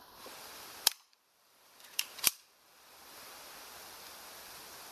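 Sharp cracks of a low-powered toy pistol shooting at cans: one about a second in, then two close together about two seconds in.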